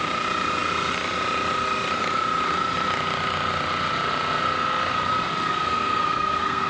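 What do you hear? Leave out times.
Handheld percussion massage gun running steadily against a person's lower back, its motor giving a continuous high whine over a fast buzzing.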